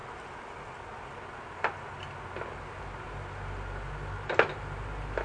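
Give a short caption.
Onion, tomato and chili simmering in oil and mackerel broth in a nonstick frying pan: a steady hiss with scattered sharp pops and clicks.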